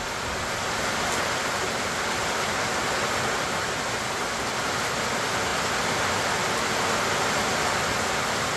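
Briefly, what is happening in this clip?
Steady summer rain falling on the leaves of pecan trees and on grass.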